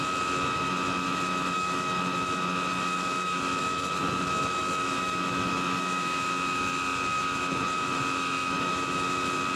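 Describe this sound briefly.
The electric motor and propeller of an E-flite Apprentice S 15e RC trainer plane in flight, heard from a camera on the plane: a steady, high-pitched whine over a rush of air.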